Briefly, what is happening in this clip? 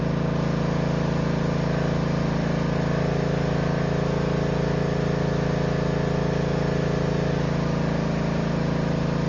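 Tractor engine running steadily, a loud, even drone with no change in speed.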